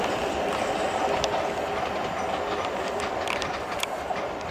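Class 444 Desiro electric multiple unit pulling away and receding, a steady running noise with scattered wheel clicks over rail joints and points, fading slightly.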